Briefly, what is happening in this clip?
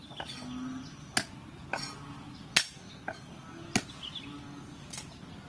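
A cleaver slicing lemongrass stalks on a thick round wooden chopping block.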